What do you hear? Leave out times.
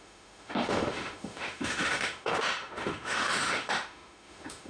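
Hand tools being rummaged through on a fly-tying bench, metal tools clattering and rustling, while a pair of scissors is searched for.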